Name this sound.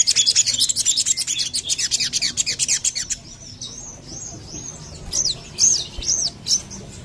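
songbird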